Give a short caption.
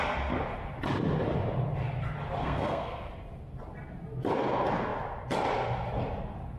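Tennis rally.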